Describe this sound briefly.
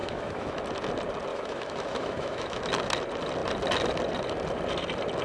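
Riding a bicycle on a paved trail: a steady rush of wind and tyre noise on the microphone.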